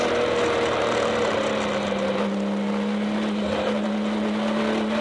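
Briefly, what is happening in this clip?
Porsche 996 Turbo's twin-turbocharged flat-six engine heard from inside the cabin at speed, its pitch rising and falling several times as the driver accelerates and lifts through corners.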